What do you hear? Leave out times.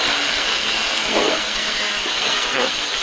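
Onboard sound of a rally Mini's 1440cc KAD 16-valve engine running at speed, a steady drone with road noise under it.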